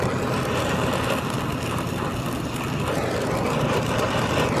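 Oxy-acetylene brazing torch flame hissing steadily as it heats a copper line-set joint on a filter drier.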